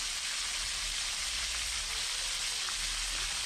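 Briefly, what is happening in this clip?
Food frying in a pan, sizzling steadily with a few faint pops.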